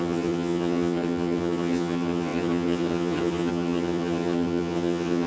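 Steady cabin hum inside a Boeing 737-700 as it rolls slowly on the ground, heard from a seat over the wing; the noise stays even throughout, with no changes in pitch or loudness.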